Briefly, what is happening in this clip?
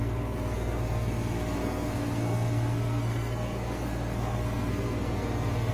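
Loud, steady drone of running air-conditioning plant machinery, compressors and fans.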